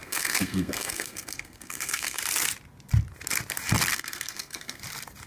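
Plastic wrapping crinkling and rustling as a tablet is handled and unwrapped by hand, with two short low thumps about two and a half and three and a half seconds in.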